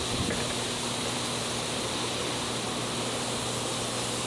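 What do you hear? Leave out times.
Steady background hiss with a faint low hum.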